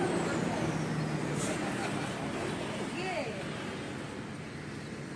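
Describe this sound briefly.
Steady road traffic noise from passing vehicles, with faint voices underneath.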